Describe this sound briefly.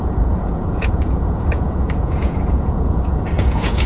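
Close-up eating sounds: chewing, small mouth clicks and a sip through a straw from a fountain-drink cup.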